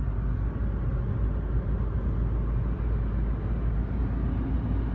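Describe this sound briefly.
Car on the move: a steady, loud, low engine and road rumble.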